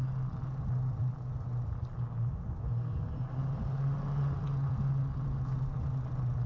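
Motor of a small ridden vehicle humming steadily while moving along, with rough rumbling noise underneath.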